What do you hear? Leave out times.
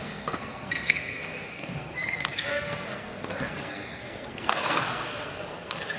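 Badminton rallies: rackets striking the shuttlecock in sharp cracks at irregular intervals, mixed with short high squeaks of shoes on the court mat.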